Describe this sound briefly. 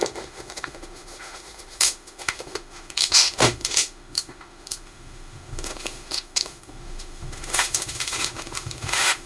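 Handling noises: scattered clicks and knocks of a hex key, screws and a fibreboard transport board, with rustling of board and foam, as a brass model locomotive is unscrewed and turned over onto a foam pad.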